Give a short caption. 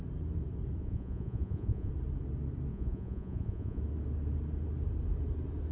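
Car driving.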